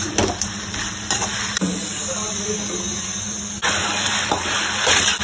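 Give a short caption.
Chilli chicken sizzling in a metal kadai as a slotted metal spatula stirs and tosses the chicken pieces and vegetables in the thickened sauce, with frequent clicks and scrapes of the spatula against the pan.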